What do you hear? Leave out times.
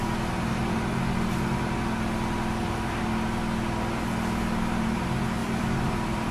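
A steady mechanical hum with several constant low tones, unchanging throughout, with no distinct knocks or clicks.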